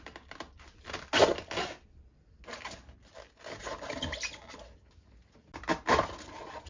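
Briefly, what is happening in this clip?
Crisp crunching, tearing and rubbing as leaves are pulled off a head of white cabbage, and a knife shaving the thick ribs off cabbage leaves on a wooden cutting board, in irregular bursts with short pauses.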